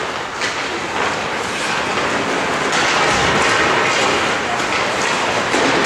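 Ice hockey play in an arena: a steady hiss of skates on the ice with voices calling out, a sharp knock about half a second in, and the noise growing a little louder past the middle.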